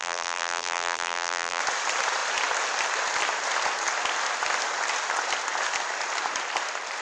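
Audience applauding: dense, steady clapping from a large crowd that eases off near the end.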